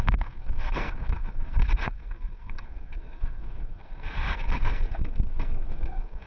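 Mountain bike riding down a rough dry dirt trail: wind buffeting the microphone, with tyres rolling over dirt and the bike rattling and knocking over bumps.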